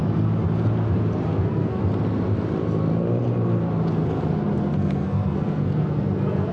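An engine idling steadily, its low hum holding an even pitch.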